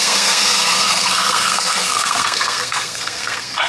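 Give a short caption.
Kitchen tap turned on, water running into a stainless-steel sink.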